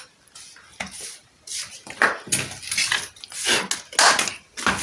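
A bunch of plantains being handled and moved about, with rustling and several sharp knocks and bumps.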